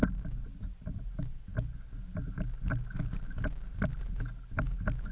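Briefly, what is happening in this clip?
Steady low rumble of wind and water buffeting the camera on a plastic fishing kayak, with frequent sharp knocks and taps against the hull as the angler handles gear and the landed fish.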